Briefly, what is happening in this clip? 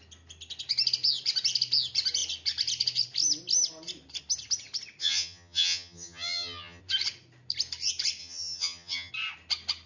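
Long-tailed shrike (cendet) singing in full voice: a rapid, continuous stream of high chattering and squawking notes packed with mimicked calls.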